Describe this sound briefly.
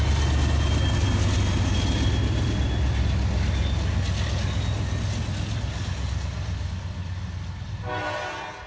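A track geometry train passing at close range: a deep steady rumble of the diesel locomotive and rail cars rolling over the rails, loudest early on and slowly fading.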